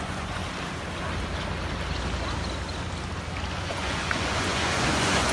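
Small waves washing onto a sandy beach, with wind on the microphone. The noise grows louder over the last two seconds.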